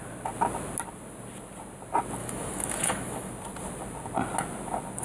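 Soft paper rustling and a few light, irregular ticks as a craft scalpel's tip picks at and lifts the backing strip off double-sided tape on a thin paper envelope.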